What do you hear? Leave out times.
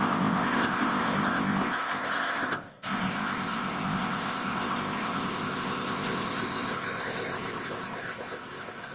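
Countertop blender motor running at full speed, blending shallots, garlic and soaked dried chilies into a smooth chili paste.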